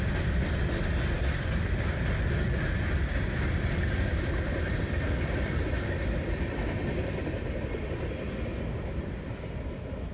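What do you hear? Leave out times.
Freight train's hopper cars rolling across a low railroad trestle.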